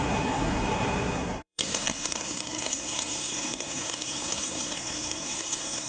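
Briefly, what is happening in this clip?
Stick-welding arc crackling and hissing as the electrode runs on a pipe elbow joint.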